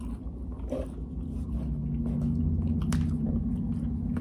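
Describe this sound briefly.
Two people biting into and chewing crunchy breaded chicken bites, with wet crunches and small mouth clicks.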